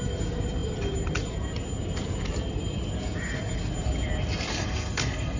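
Mint stems being picked and cut by hand with a small sickle: a few sharp snaps and clicks over a steady low outdoor background.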